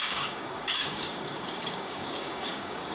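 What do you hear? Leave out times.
Stainless-steel kitchenware clattering as noodles are served.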